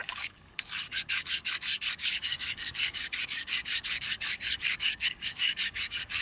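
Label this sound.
stone grinding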